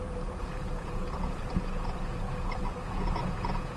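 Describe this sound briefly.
Water rushing along the hull of a small sailboat heeled over under sail, with a steady low rumble of wind on the microphone.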